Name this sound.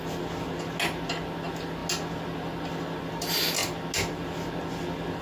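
bolts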